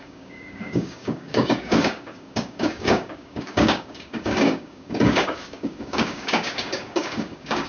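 Taped cardboard box being handled and worked at to open it: an irregular run of short scraping and rustling strokes on the cardboard and packing tape, starting about half a second in.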